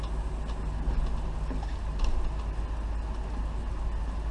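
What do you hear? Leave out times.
Class A motorhome's engine and road noise heard from inside the cab while it rolls slowly: a steady low rumble.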